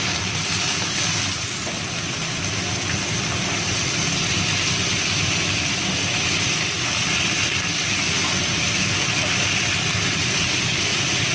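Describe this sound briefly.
Boiled banana blossom and long beans sizzling steadily in a hot wok as they are stir-fried, with occasional scrapes and knocks of a wooden spatula against the pan.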